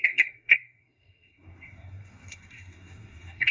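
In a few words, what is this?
bulbul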